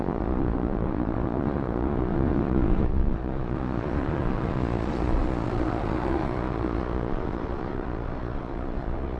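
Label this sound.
jet aircraft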